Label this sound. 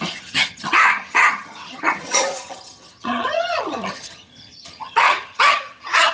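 dog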